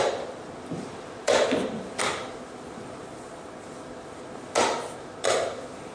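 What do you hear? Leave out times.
Blitz chess moves.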